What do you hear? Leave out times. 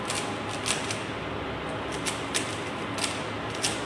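Plastic Rubik's Cube being turned fast by hand during a solve.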